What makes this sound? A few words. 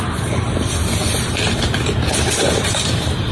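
room tone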